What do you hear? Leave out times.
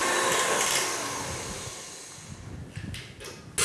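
KitchenAid Artisan stand mixer running with its wire whisk in a glass bowl of whipping cream, a steady motor hum that swells briefly.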